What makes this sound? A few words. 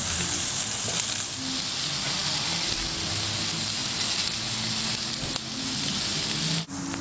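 grill sizzle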